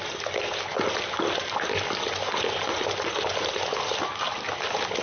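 A hand stirring and squishing a runny batter of eggs, sugar and oil in a glazed clay bowl: a steady stream of irregular wet squelches and small slaps.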